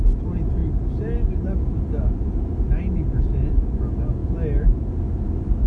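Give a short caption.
Steady road and tyre noise heard inside the cabin of a Tesla Model S 85D cruising at about 60 mph, with no engine note. Voices talk in stretches over it.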